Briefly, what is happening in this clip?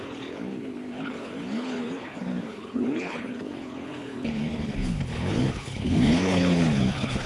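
Husqvarna TE300 two-stroke enduro bike engine revving up and down in quick blips, over and over, as it is ridden over rocky single track.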